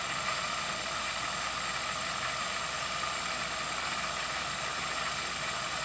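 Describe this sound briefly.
Hot water from a kitchen tap pouring steadily into a plastic basin of sudsy detergent water in a sink, filling it.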